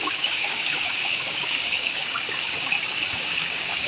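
Shallow river running steadily over rocks, with faint small splashes from hands working in the water at the bank.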